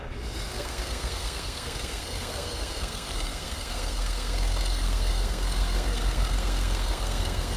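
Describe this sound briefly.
Street noise.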